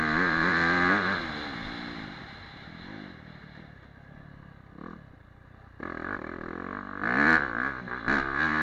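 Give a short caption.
Dirt bike engine, ridden on a dirt track, revving up hard and backing off again and again.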